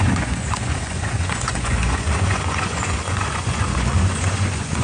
Soundscapes > Nature
Rain pattering upon leaves. The occasional sound of thunder as well. Recorded in Ohio.